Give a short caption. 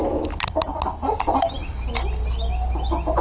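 A flock of chickens clucking, many calls overlapping, with scattered sharp clicks.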